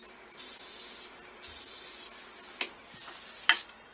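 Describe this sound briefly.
Aerosol can of clear lacquer spraying in several short hissing bursts onto a bowl turning on a wood lathe.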